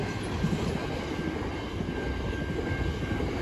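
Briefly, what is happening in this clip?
Freight train wagons rolling past close by: a steady rumble of steel wheels on the rails.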